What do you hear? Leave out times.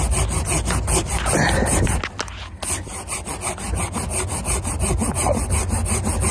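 Folding hand saw cutting back and forth through a dead tree branch, a steady run of rasping strokes.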